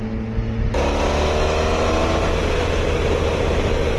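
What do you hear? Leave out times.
Motorcycle engine pulling hard along a road, its pitch rising several times and dropping back as it shifts up through the gears, over steady wind and road noise.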